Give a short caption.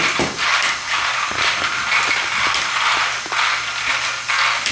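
LEGO Power Functions electric motors driving a remote-controlled LEGO cement truck and turning its mixer drum: a steady motor hum under busy clicking and whirring of plastic gears.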